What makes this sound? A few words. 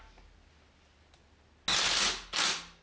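impact wrench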